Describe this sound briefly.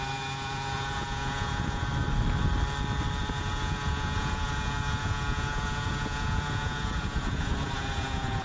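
Peugeot 103 moped's small two-stroke single-cylinder engine running under way.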